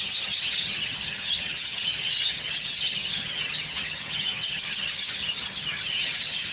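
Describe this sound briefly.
Budgerigars chattering and chirping, many quick high chirps overlapping without let-up.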